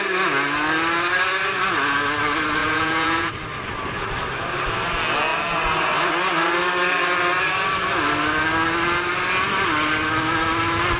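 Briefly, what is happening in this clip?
150cc racing motorcycle engine, heard close from an onboard camera, revving hard through the gears. Its pitch climbs, falls back at each gear change and climbs again, over and over, with a few abrupt breaks in the sound.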